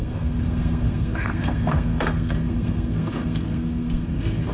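A few short, sharp knocks and clicks of a kayak and its paddles bumping against mangrove branches, over a low steady hum.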